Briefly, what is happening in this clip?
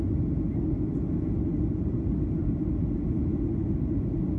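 Steady cabin noise inside a Boeing 737-800 in flight: an even, deep rumble of engines and airflow.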